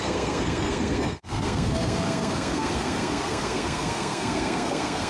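Burney Falls, a 129 ft waterfall, pouring into its plunge pool: a steady, loud rush of falling water. The sound cuts out for an instant about a second in.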